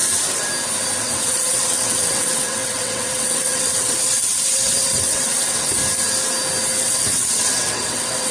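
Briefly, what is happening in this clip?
Numatic James cylinder vacuum cleaner running steadily with a constant motor whine, its 160 floor tool sucking sand and fluff off a carpet.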